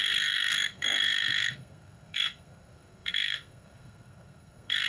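Non-contact voltage tester pen beeping as it is passed along an electric-bike charger's cable and plug to trace a fault near the plug. There are two longer beeps in the first two seconds, then short beeps about a second apart.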